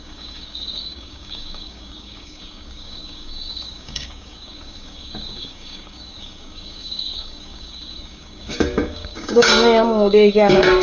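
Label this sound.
cricket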